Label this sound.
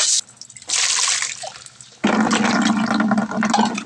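sizzling; water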